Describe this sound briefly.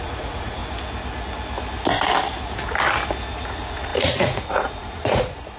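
Ice cubes knocking and clattering against plastic cups and the countertop: about nine sharp knocks, irregularly spaced, some with a short rattle, over a low steady hum.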